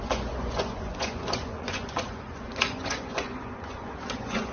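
Small dog lapping water from a plastic floating-disc water bowl: a run of wet clicks, about three a second.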